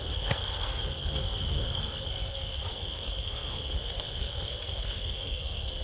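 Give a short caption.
Insects droning steadily on one high pitch, over a low rumble with a few faint ticks and rustles.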